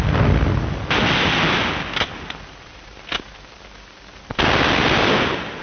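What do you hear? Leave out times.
Military live-fire exercise: repeated gunfire.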